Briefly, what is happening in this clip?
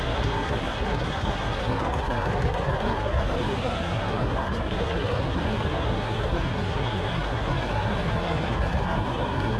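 Steady, loud, distorted running noise of a radio-controlled racing truck heard from on board: motor, drivetrain and tyre rumble on asphalt, with no pauses.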